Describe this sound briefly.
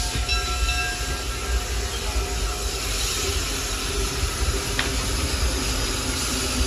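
A 1907 Baldwin steam locomotive and its cars passing close by at track level, with a steady low rumble of wheels and running gear and a hiss of steam. A bell rings repeatedly in stretches over it.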